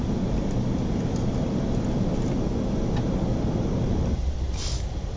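Steady, deep rushing noise of an Airbus A380 in flight, airflow and engines heard from inside the cabin. The low rumble eases off about four seconds in, and a brief hiss follows.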